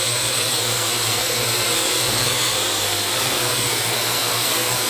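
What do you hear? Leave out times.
Small quadcopter drone hovering and flying low, its electric rotors giving a steady whir with a fixed hum.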